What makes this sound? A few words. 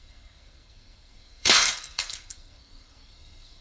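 airsoft rifle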